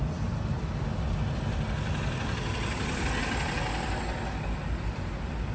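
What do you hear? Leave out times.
Steady low rumble of motor-vehicle traffic.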